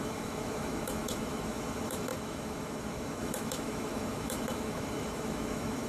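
Small tactile push-button on a kit-built LED clock pressed five times, each press a quick double click of press and release, about one press a second.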